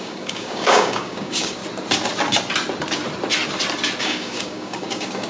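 Ragdoll kittens playing in and around a cardboard play cube on a tile floor: a sharp knock about half a second in, then a run of quick scratching and rattling knocks from their claws and bumps against the cardboard.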